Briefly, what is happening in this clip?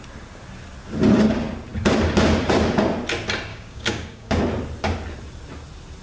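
Metal parts of a Mercedes 722.6 automatic transmission clanking and scraping against each other and the steel workbench as the case and its internals are worked apart, in a string of knocks and rattles.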